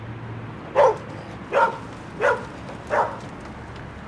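A dog barks four times in a quick series, about two-thirds of a second apart, starting a little under a second in.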